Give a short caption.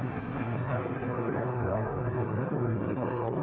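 Mitsubishi F-2 fighter jet's turbofan passing close.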